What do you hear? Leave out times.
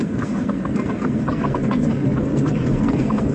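Domestic fowl giving short, scattered clucking calls over a steady low outdoor rumble.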